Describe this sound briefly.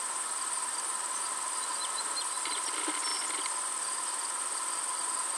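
Steady chorus of insects, a continuous high-pitched trill with a lower steady tone beneath it.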